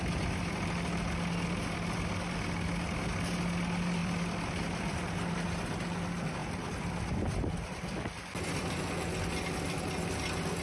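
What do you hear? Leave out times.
Farm machinery running steadily: a tractor engine driving the unloading wagon's floor conveyor and the elevator, a constant mechanical hum.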